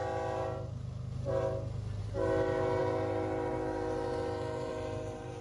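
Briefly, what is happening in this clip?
Diesel freight locomotive horn sounding a chord in the grade-crossing pattern (long, long, short, long) over the steady low rumble of diesel engines.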